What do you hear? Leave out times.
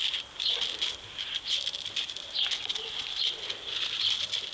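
Miniature schnauzer puppy rummaging in a potted palm, rustling the fronds and scraping on gravel.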